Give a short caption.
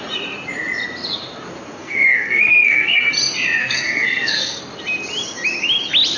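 Small birds chirping, many short quick notes and rising sweeps in repeated clusters, over a steady hum of outdoor background noise.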